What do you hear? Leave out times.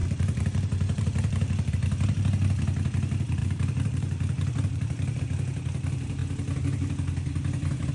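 Moto Guzzi V7 Stone's air-cooled transverse V-twin idling steadily through an aftermarket exhaust.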